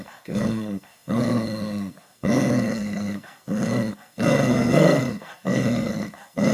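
Beagle growling over and over, about eight low growls each lasting under a second with short breaks between them, warning off a hand as it guards a ball it won't give up.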